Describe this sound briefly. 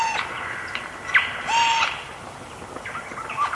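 Birds calling in a forest.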